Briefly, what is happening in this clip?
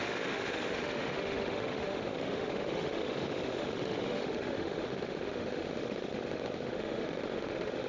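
Paramotor engine and propeller running steadily in flight, a constant loud drone.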